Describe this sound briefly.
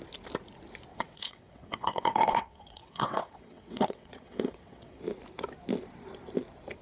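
Close-up biting and chewing of dry, chalky white edible clay.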